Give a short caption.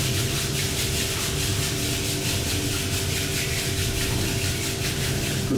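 Hands rubbing palms together in a quick, steady back-and-forth rasp, warming the palms before they are cupped over the eyes.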